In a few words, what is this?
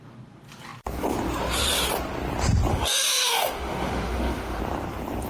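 cat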